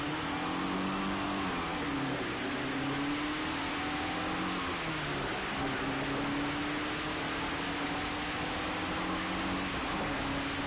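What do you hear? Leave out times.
Onboard sound of a Locost race car at speed: its engine running hard under a loud rushing noise.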